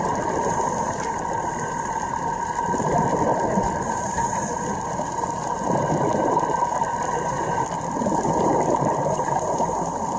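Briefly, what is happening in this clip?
Underwater recording on a dive.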